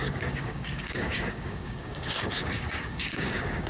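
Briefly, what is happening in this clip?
A scatter of faint clicks and scrapes as foam adhesive dimensionals are peeled one by one from their backing sheet and pressed onto a cardstock panel.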